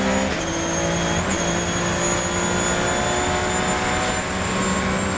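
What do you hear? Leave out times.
Porsche 997 GT3 Cup's flat-six racing engine heard from inside the car at race pace, its note dipping and climbing and stepping between gears. A high thin whine rises and falls above it.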